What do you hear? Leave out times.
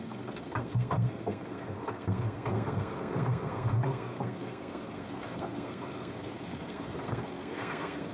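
Water running steadily from a tap for rinsing.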